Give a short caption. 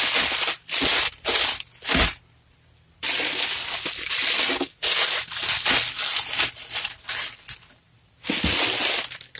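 Clear plastic polybags crinkling and rustling as packaged clothing is handled, in stretches with short pauses, punctuated by several sharp taps and thuds.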